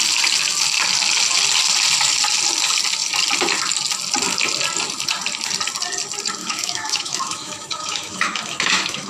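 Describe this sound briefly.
Chicken pieces deep-frying in hot oil in a kadai, fully fried: a steady sizzling hiss with occasional sharp clicks.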